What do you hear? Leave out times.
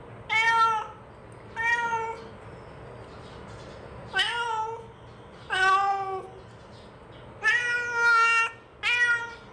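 A cat meowing over and over.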